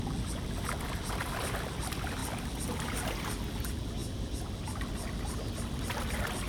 淡水河, New Taipei City - Morning in the river
Tide, In the dock, There are boats on the river
Zoom H2n MS+XY